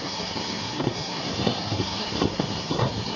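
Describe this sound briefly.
The passing Bangalore Duronto Express's coaches rumble and clatter along the adjacent track, heard from a moving train, over a steady rush of wind and running noise. Irregular sharp clacks of wheels over rail joints run throughout, a few of them louder than the rest.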